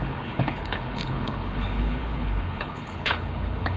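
Small steel screws clicking and clinking against a magnetized screwdriver and each other as they are picked up, with a sharper click about three seconds in, over a steady low hum.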